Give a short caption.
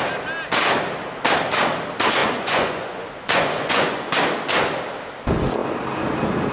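Small-arms fire from several shooters with pistols and rifles.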